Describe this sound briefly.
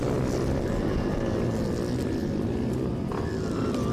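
Two-stroke motocross bike engine revving hard under racing load, its pitch rising and falling as the throttle opens and closes.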